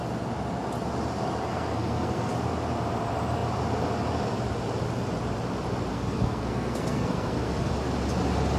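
City street traffic noise with a steady low rumble of vehicle engines, slowly getting louder.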